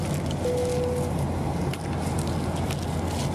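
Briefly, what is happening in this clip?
Steady airliner cabin noise: the low, even roar of the engines and airflow.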